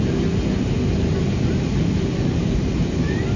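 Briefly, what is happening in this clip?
Jet airliner cabin noise while taxiing: the steady low rumble of the engines at taxi power, heard from inside the cabin.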